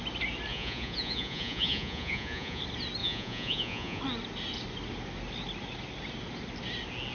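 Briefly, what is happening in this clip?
Small birds chirping and trilling throughout, many short high calls overlapping, over a steady low background of outdoor noise.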